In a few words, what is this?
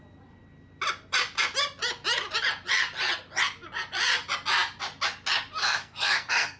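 cockatoo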